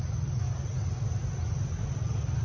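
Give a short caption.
Steady, high-pitched buzzing of an insect chorus, with a low rumble underneath.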